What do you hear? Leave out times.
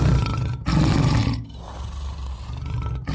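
A lion's roaring bout: a series of loud roars that taper into shorter, quieter grunts.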